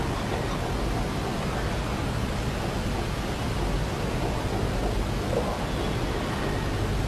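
Steady, even hiss that is spread from low to high pitches and does not change.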